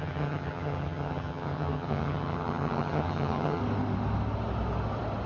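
Steady street traffic noise, a continuous low engine hum with no single vehicle standing out.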